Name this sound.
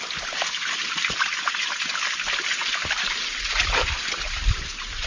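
water trickle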